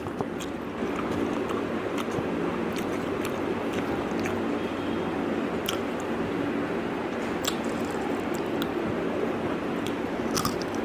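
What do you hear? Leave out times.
A person chewing and biting food eaten by hand, close to a clip-on microphone, with sharp clicks now and then over a steady background noise.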